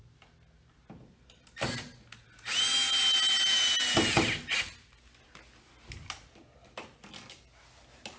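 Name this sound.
cordless drill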